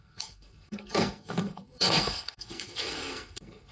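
Handling noise while soldering wires to a small tweeter's terminals: two short crackling rustles about one and two seconds in, then a soft hiss.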